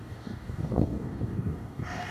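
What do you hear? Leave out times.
Low rumbling with irregular knocks.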